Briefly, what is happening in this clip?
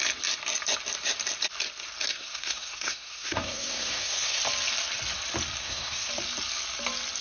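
Onions and vegetables sizzling faintly in oil in an enamelled cast-iron pot.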